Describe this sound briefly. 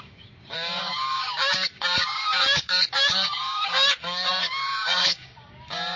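White domestic geese honking over and over in quick runs of calls, with a few short pauses.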